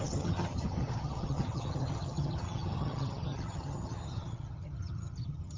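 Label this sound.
horse hooves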